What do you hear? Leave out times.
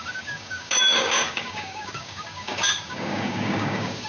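A spatula stirring grated coconut cooking in jaggery in a non-stick pan.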